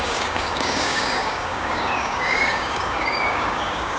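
Outdoor garden ambience: a steady low rumble of background noise with a few faint, distant bird chirps now and then.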